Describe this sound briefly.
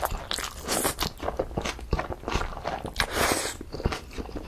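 Close-miked eating of Jjapagetti black-bean noodles and green onion kimchi: wet, irregular chewing and crunching with many small mouth clicks.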